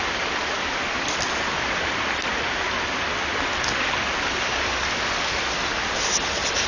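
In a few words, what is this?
ambient noise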